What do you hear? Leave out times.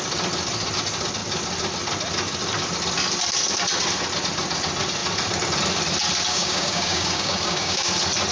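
Nutmeg peeling machine's motor running steadily, with the machine empty because no nutmegs have been fed in yet.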